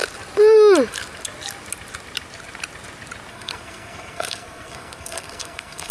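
A person chewing grilled chicken close to the microphone: irregular wet smacks and clicks of the mouth. About half a second in, a short loud call falls in pitch.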